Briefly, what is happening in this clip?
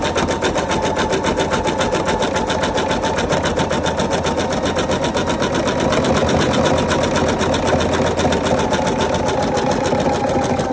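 Computerized embroidery machine stitching a design, the needle running in fast, even strokes over a steady motor whine that shifts a little in pitch now and then.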